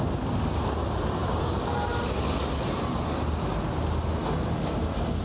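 Loud, steady roar of busy city street traffic: cars, vans and motorcycles running through an intersection.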